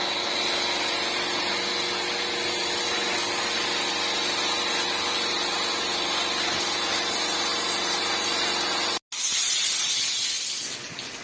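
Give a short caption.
Electric pressure washer running with a steady motor-pump hum and the hiss of its water jet spraying onto a truck's axle hub.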